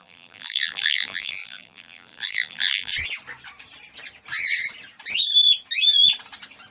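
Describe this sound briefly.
Cockatiel mating calls.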